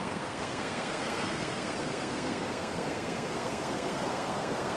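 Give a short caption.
Ocean surf.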